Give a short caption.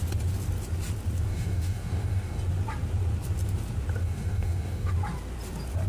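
Hands working a raw, seasoned whole chicken in a plastic tub, stuffing greens into its cavity: soft wet handling noises and scattered light clicks and taps.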